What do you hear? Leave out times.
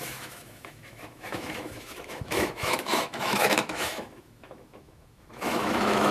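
Cardboard box and plastic packing tray being handled and unpacked: rustling, scraping and small knocks.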